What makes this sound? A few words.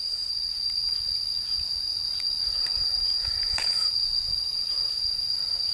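insects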